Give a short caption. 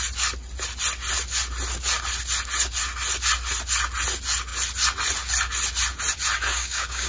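1984 Donruss cardboard baseball cards being thumbed through one by one by hand, a faint, quick, even run of soft flicks and rubs as each card slides off the stack.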